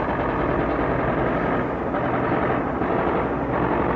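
Battlefield noise: a loud, steady roar of combat sound, gunfire and blasts blurred together.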